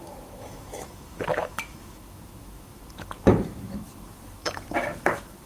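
A gulp of juice from a tall drinking glass, then the glass set down on a wooden board with a single knock about three and a half seconds in, followed by a few light clinks of a fork.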